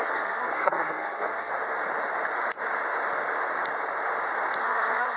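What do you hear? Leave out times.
Steady rushing noise of water along the hull of a tour boat under way on a river.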